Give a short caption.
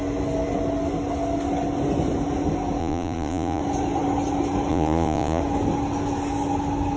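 Metro train heard from inside the carriage while running on an elevated track.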